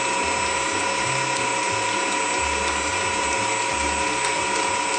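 Electric stand mixer running steadily, its motor and gearbox giving an even mechanical whine with a constant high tone, as it beats a butter, sugar and egg batter.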